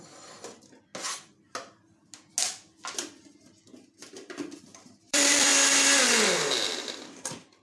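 A few knocks and clicks as food is tipped into a Philips blender jar and the lid is fitted. Then, about five seconds in, the blender motor starts suddenly and runs loudly for a couple of seconds, blending tomatoes with ginger and garlic, before winding down with a falling hum.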